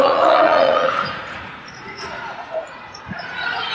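Arena ambience during a basketball game: crowd noise that fades after about a second, then quieter court sounds with a ball bouncing and a low thud about three seconds in.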